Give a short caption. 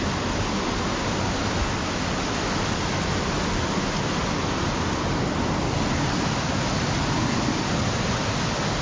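Steady, loud rush of a tall single-drop waterfall, an even wash of falling water with no breaks.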